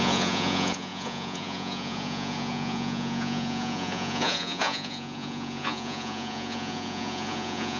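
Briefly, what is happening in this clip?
Kubota U10 micro digger's small diesel engine running as the bucket digs into turf and soil, its note shifting several times as the hydraulics take load.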